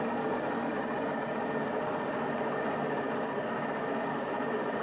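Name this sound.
stand mixer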